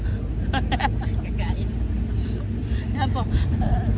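Running noise of a moving vehicle: a steady low rumble of engine and road.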